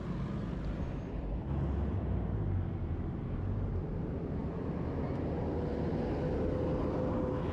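Highway traffic going by: a steady rumble of road noise, with one vehicle's engine hum growing louder in the second half.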